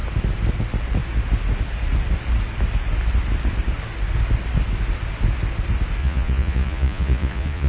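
Saturn V rocket engines heard from afar during ascent: a continuous low rumble with a ragged, crackling texture.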